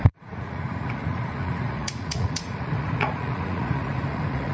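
Steady rushing noise at a gas stove with a burner on high, broken by a brief dropout near the start and a few light clicks about two seconds in.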